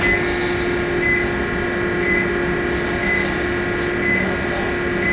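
Medical laser unit beeping once about every second while its handpiece fires on the soft palate, with a steady hum underneath.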